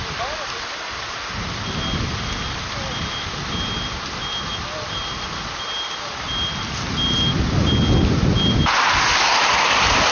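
Ambulance reversing alarm beeping at one high pitch, about two beeps a second, while the ambulance backs up, over low wind rumble on the microphone. The beeping stops about a second before the end, where a louder steady rush of wind noise comes in.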